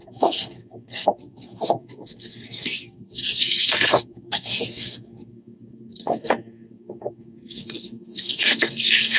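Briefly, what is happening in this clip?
Sheets of paper rustling and sliding against each other as they are picked up, held and shuffled through by hand, in scattered bursts with quiet gaps between.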